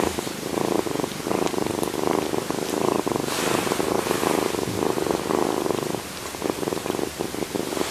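Ragdoll kitten purring loudly, a fast rattling purr that comes in swells, with a brief lull late on.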